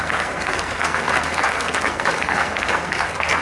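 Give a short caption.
An audience clapping steadily.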